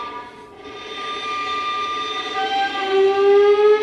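Solo violin playing long sustained bowed notes, softly. A held high note fades briefly about half a second in and returns, and near three seconds a lower note joins and slides slowly upward.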